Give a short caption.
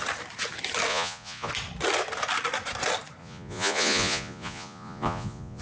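Irregular rustling, scraping and handling noises from things being picked up and moved about, with a few louder bursts.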